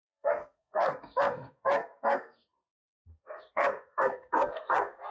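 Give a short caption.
Young Belgian Malinois barking.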